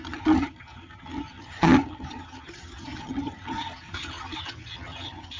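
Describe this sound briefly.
A plastic bucket holding crabs being handled.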